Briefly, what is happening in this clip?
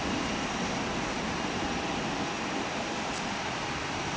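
Boeing 757-200 jet engines.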